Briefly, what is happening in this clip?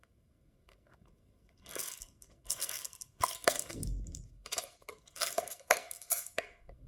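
Small plastic containers of glitter and plastic pearl beads being handled and their contents tipped onto a tray of slime.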